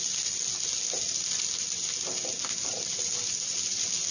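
Sliced onion, carrot, chilli and garlic sizzling steadily in hot olive oil in a nonstick grill pan, being sautéed and stirred with a spatula that gives a few light taps and scrapes against the pan.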